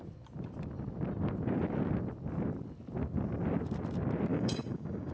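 Wind buffeting the microphone: a rumbling rush that rises and falls unevenly, with a brief high-pitched sound about four and a half seconds in.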